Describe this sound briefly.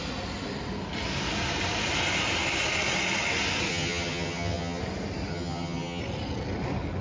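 Handheld angle grinder grinding on a stainless steel pipe weld.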